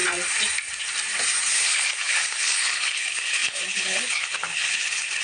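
Marinated chicken sizzling in a little hot oil in a nonstick pan: a steady hiss with small crackling pops as the oil bubbles around the meat.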